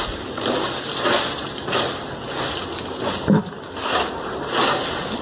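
Water splashing and sloshing in a plastic bucket as noni fruits are rubbed and washed by hand, in repeated short swells about every half second. There is one sharper knock a little over halfway through.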